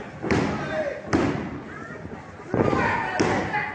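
Wrestlers' bodies hitting a wrestling ring's mat: four sharp thuds at uneven intervals, with shouting voices between them.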